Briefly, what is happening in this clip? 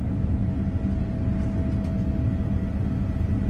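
Steady cabin noise of a Boeing 787-9 in its climb after takeoff: a deep, even rumble of the GE GEnx-1B turbofan engines and rushing air, heard from inside the cabin, with a faint steady whine over it.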